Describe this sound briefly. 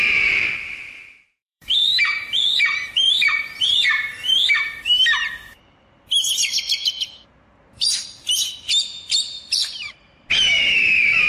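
Eagle calls.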